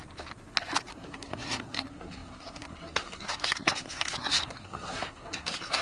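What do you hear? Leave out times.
Cabin sound of a 2020 Toyota RAV4 driving over rough desert dirt: a low rumble with many irregular clicks, knocks and scraping rattles from the bouncing vehicle.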